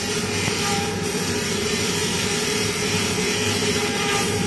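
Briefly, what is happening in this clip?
Handheld pulsed laser cleaner working over a steel wire-mesh grill, a steady buzzing hiss as the beam burns off grease and rust, with a steady machine hum under it.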